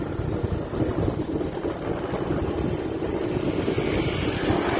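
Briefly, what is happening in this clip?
A vehicle's engine running steadily while moving along a road.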